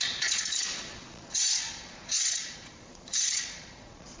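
Hand ratchet with a hex socket tightening a tapered pipe plug into an engine block's oil-gallery hole. A quick run of pawl clicks comes first, then three short bursts of clicking about a second apart as the handle is swung back between pulls.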